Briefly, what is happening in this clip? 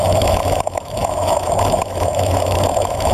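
Wind rushing over a bicycle-mounted camera, mixed with the tyres rolling on a loose gravel road, during a downhill ride on a drop-bar bike. A steady loud rush with a few short dips.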